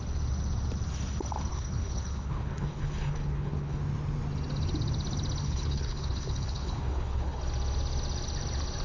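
Outdoor ambience: a high, rapid trill sounds three times, each lasting two to three seconds, over a low steady rumble, with a single sharp click about a second in.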